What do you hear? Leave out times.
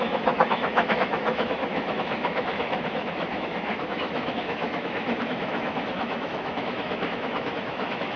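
Narrow-gauge steam train running along the line.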